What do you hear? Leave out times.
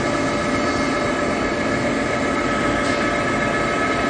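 Hankook PROTEC-9NC CNC lathe turning a long stainless steel roll: a steady whine of several tones from the spindle and drives over the noise of the cut.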